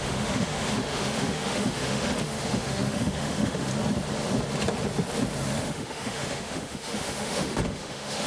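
Strong tornado-driven wind and heavy rain lashing the car and buffeting the microphone in a loud, gusting rumble. A single sharp knock comes about seven and a half seconds in. After it the rumble eases into a steadier, brighter hiss of rain.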